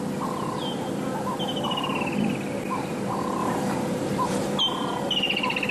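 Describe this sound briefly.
Birds calling in the bush: several descending, rapidly pulsed trills and many short repeated chirps, over a faint steady hum.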